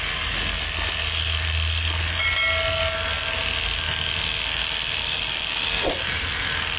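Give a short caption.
Electric pet clippers running with a steady buzz as the blade shears through a dog's dense, matted coat.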